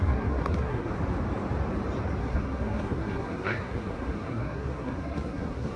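Outdoor city street noise: a steady low rumble of traffic.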